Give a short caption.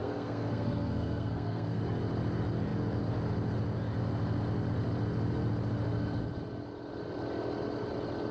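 Airboat engine and propeller running steadily while under way.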